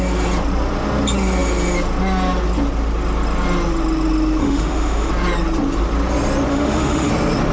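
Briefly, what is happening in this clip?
Diesel engine of a tractor loader-backhoe working under hydraulic load, its pitch rising and falling as it revs.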